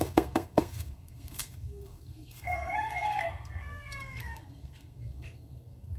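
A few sharp knocks on a boxed album in the first second. Then a rooster crows once, starting about two and a half seconds in and lasting about two seconds, its call falling in pitch at the end.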